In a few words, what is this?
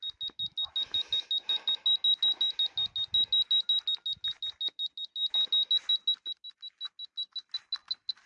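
pet tracker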